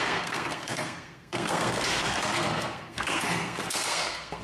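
Plastic top cover of a Canon MP-series inkjet printer being fitted back onto the printer's plastic chassis: clattering, clicks and scraping of plastic on plastic, in three bursts.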